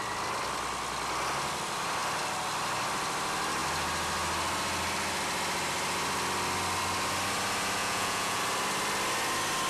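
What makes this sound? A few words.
diesel engine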